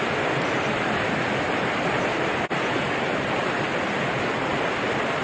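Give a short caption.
Mountain stream rushing steadily, with a few faint clicks.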